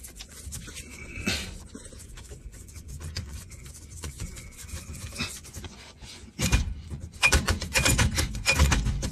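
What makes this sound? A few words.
handling noise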